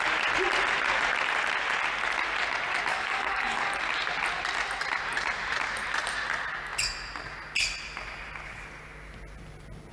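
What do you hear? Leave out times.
Table tennis rally ending with a couple of sharp ball hits.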